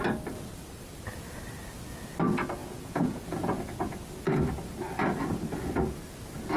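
Irregular light clicks and knocks, about seven of them and most in the second half, from hands working among the metal parts and wiring of an open Atwood RV gas furnace.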